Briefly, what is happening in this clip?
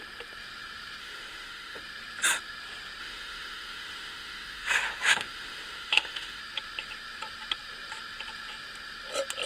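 Plastic syringe sucking old power-steering fluid from the reservoir and squirting it into a plastic cup: scattered light clicks and a few short squirts, over a steady background hiss.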